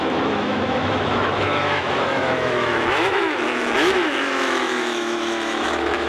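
Car engines running, with two quick revs a little past halfway.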